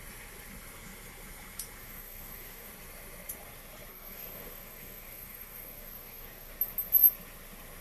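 Car cabin noise from a Mercedes being driven slowly: a steady low engine and road rumble, with a couple of short sharp clicks about seven seconds in.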